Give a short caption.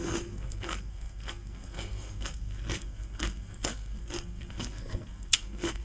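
Close-miked chewing of panipuri.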